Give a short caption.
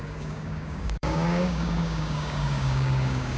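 Supercar engine accelerating hard past.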